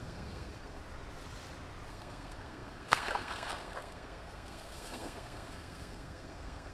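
Wind on the microphone throughout. About halfway through, a sudden splash as the landing net is dipped into the lake to release a small pike, with water running off the net as it is lifted out.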